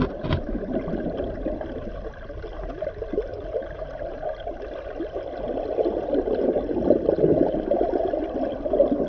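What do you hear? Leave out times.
Water rushing and churning through a fish ladder pool, heard underwater from inside a GoPro housing: a dull, muffled steady rush.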